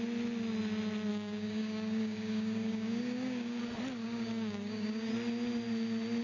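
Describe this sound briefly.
Radio-controlled quadcopter's motors and propellers buzzing loudly, heard from the camera mounted on its frame.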